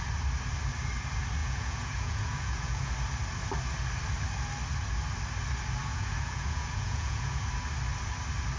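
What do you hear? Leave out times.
Steady low rushing rumble of the pumped water sheet running over an artificial standing-wave surf machine, heavy in the bass and unchanging.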